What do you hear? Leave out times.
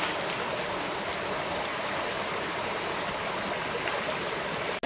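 Shallow stream water running and trickling over rocks, a steady rushing.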